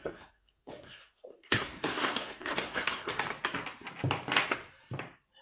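Uneven tapping and rustling as a paintbrush dabs and scrubs paint onto a fabric tote bag while hands shift the bag on the table.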